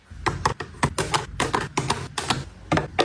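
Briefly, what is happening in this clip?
Rapid, continual clicks and taps of plastic and metal makeup items (lipstick tubes, powder compacts) being set down and slid into clear acrylic organizer drawers.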